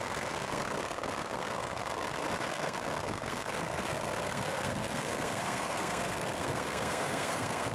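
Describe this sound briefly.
Kerala temple-festival firecrackers (vedikkettu) going off at ground level in a very loud, dense crackle, so rapid that the bangs merge into one unbroken din.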